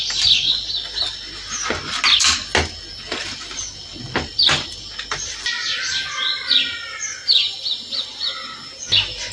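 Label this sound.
baking tray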